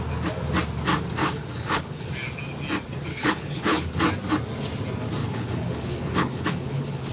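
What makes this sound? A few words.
pen on paper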